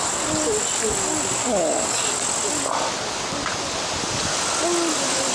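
Insects trilling steadily at a high pitch, pausing for a moment about two and a half seconds in. Faint short calls that rise and fall and a few light ticks sound underneath.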